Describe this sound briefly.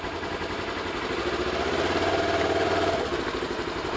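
Polaris Ranger XP 1000 UTV's twin-cylinder engine started.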